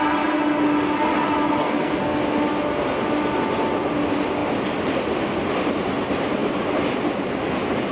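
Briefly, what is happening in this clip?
Electric locomotive horns of a WAP-4 express and a WAG-7 freight engine blaring.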